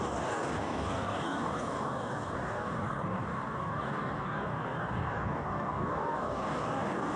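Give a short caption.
Road traffic on an avenue.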